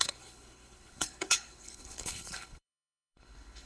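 A few light metal clinks and taps of hand tools being handled, spaced irregularly over the first three seconds. The sound cuts off abruptly about three seconds in, and a steady low hum follows.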